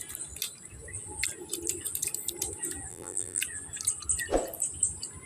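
A person chewing a mouthful of chicken, with soft wet mouth smacks and clicks at an irregular pace.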